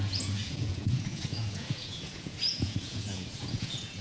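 People kneeling down on a stone floor: scattered soft knocks and shuffling, with the rustle of robes and a few short high chirps.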